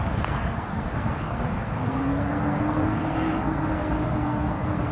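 A distant engine hum that comes in about two seconds in, rises slightly in pitch and holds steady, over a constant outdoor background rumble, with one small click near the start.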